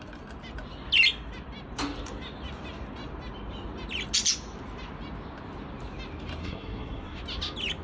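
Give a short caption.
Budgerigars chirping.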